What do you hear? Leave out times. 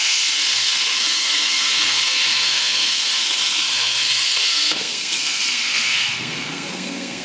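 CNC plasma torch piercing and cutting steel plate.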